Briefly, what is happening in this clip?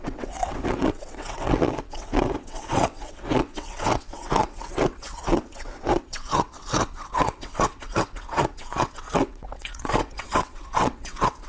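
Frozen passion-fruit ice being chewed and crunched in the mouth, close to the microphones.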